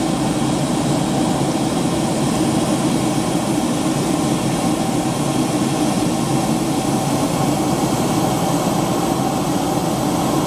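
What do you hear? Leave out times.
Steady cabin noise inside a Boeing 767-300ER in flight: jet engine drone and rushing air with a few constant hums.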